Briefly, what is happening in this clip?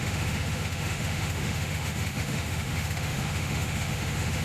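Band sawmill's engine running steadily: a loud, even drone that holds the same speed throughout.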